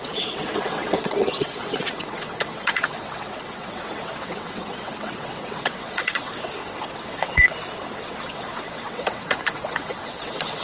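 Computer keyboard keys and mouse clicks in short clusters of a few clicks each, over a steady low hiss, as dimension values are typed into a drawing program; one sharper single click about seven and a half seconds in.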